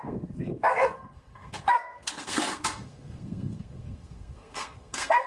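A dog barking in short, sharp single barks, about four or five in all, while a small metal pail is nosed and knocked about on a mat, with a rattling scrape about halfway through.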